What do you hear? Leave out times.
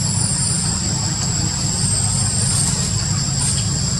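Steady high-pitched drone of insects, with wavering high chirps coming and going over it and a low steady rumble underneath.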